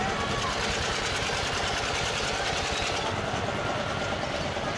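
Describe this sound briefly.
Fairground crowd chatter under a rapid, even mechanical rattle from the tower ride's machinery.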